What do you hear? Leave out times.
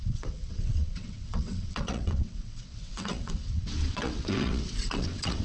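Irregular metallic clicks and clunks of hand tools and engine parts being handled while fitting the carburetor and air intake tube on a Ford 8N tractor engine.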